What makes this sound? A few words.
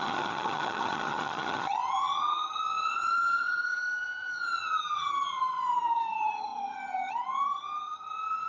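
fire engine siren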